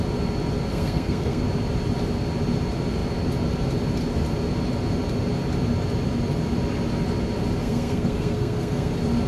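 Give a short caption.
Steady cabin drone of an Airbus A380 taxiing, heard from the upper deck: a low rumble with a few steady whining tones from its Rolls-Royce Trent 900 engines and occasional faint light rattles.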